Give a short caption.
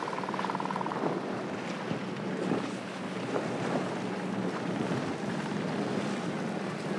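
Outboard motors of center console boats running at speed as several boats pass one after another, the engine note changing as each goes by. Water spray and waves under the hulls, with wind noise on the microphone.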